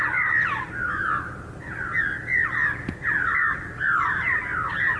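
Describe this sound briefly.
A flock of purple martins chirping and chattering without pause, played back at half speed so the calls are lowered and drawn out.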